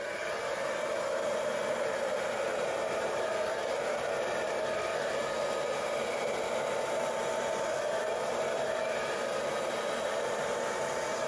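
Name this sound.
hair dryer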